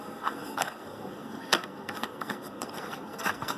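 A small packet being handled and opened to get at a fibre-optic stripper: light rustling with scattered sharp clicks, the loudest about one and a half seconds in and several more close together near the end.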